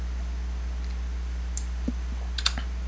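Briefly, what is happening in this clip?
A few faint, scattered clicks of computer keys being pressed, over a low steady hum.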